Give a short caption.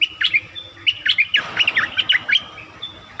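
Bulbul calls used as a lure for wild birds.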